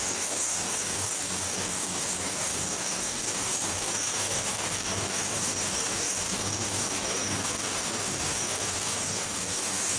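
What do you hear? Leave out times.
Ultrasonic cleaning tank running with its transducers driving the water: a steady hiss of cavitating, churning liquid with a constant high-pitched whine above it and a low hum beneath.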